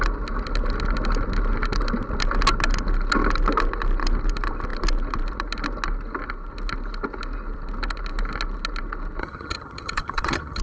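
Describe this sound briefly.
Bicycle rattling and bumping along a dirt forest trail: many irregular knocks and clicks over a steady low rumble and rush of tyre noise.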